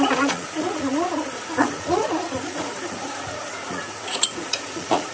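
A voice with a rising and falling pitch, indistinct and not loud, with a couple of light clinks near the end.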